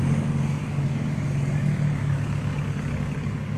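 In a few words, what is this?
car engine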